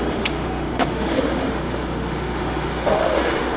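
Skateboard on concrete: sharp clacks of the board about half a second and a second in, with wheels rolling and a rougher scraping stretch from about three seconds in.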